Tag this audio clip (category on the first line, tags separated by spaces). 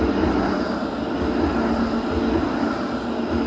Soundscapes > Urban
vehicle traffic tram